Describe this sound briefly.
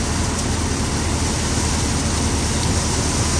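Tractor-powered threshing machine running steadily under load while threshing dry chickpea plants: a constant loud drone of the engine together with the whirring of the thresher's drum and fan.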